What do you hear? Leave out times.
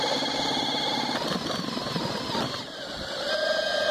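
Makita 18 V cordless drill driving a 12x10 APC boat propeller, its motor and gears whining steadily at full speed over rushing water.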